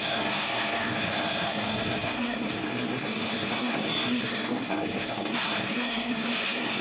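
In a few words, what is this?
passenger train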